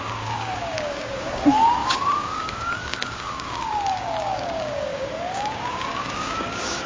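Emergency-vehicle siren wailing, its pitch slowly rising and falling about every four seconds, two full cycles, over a steady hiss. A brief sharp click stands out about two seconds in.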